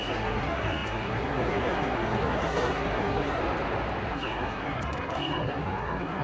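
Steady background rumble and hiss, with a few brief, faint high-pitched peeps scattered through it.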